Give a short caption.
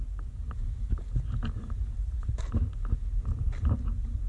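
Wind buffeting a handheld action camera's microphone in a steady low rumble, with scattered knocks and scrapes of hands and boots on granite as the climber scrambles up a steep rocky gully.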